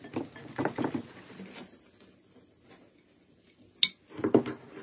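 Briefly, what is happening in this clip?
Hands pulling apart a whole tandoor-baked fish.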